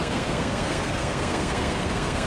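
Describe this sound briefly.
Whitewater rapids rushing around a kayak, a steady, even rush of churning water heard close up.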